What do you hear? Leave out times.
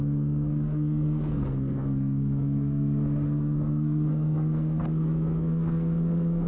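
BMW Z4 roadster engine accelerating through the gears, with heard from the open-top cabin.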